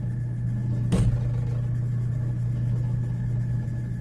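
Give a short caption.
Drill press motor running with a steady loud hum while drilling out the rivets of a slide potentiometer.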